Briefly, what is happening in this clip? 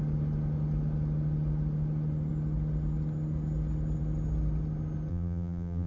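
Diesel engine of a 1998 Peterbilt 379 semi truck heard from inside the cab while driving.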